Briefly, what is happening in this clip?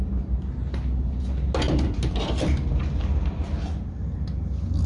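Light metallic clinks and knocks from tools and parts being handled at a small motorcycle engine's cylinder head, a few scattered taps over a steady low hum.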